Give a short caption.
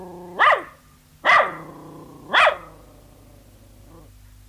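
A terrier barking and growling: short, sharp barks at irregular intervals, singly or in quick runs of two or three, with low growls held between bursts of barking.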